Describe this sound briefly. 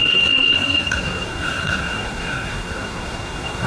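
Volleyball referee's whistle.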